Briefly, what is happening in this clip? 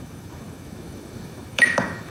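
Spektrum DX9 transmitter beeping with clicks from its roller wheel as settings are scrolled and selected on its screen.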